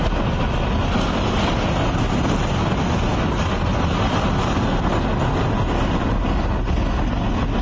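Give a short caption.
Double-stack intermodal freight cars rolling past at close range: a loud, steady rumble of steel wheels on rail with no break.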